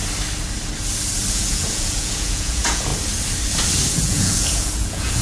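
Soft hissing noise that swells about a second in, with a few faint clicks and a low rumble underneath.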